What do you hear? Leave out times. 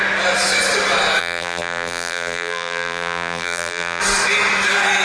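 Ice hockey rink during play: skates scraping the ice and sticks and puck clacking, over a steady low electrical hum.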